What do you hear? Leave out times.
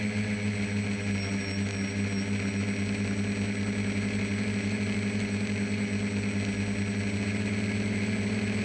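Tricopter's three electric motors and propellers buzzing steadily in flight, heard from its onboard camera, with the pitch wavering as the throttle changes.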